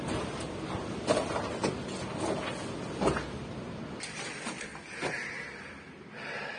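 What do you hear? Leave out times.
Footsteps and scuffing on rocky ground with handling noise.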